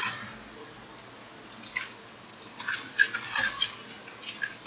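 A few faint, irregular clicks of computer keyboard keys being typed.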